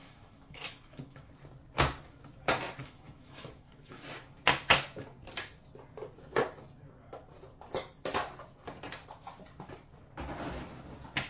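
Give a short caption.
A boxed set of hockey cards being handled and opened by hand: irregular clicks, taps and knocks of the box against the glass counter.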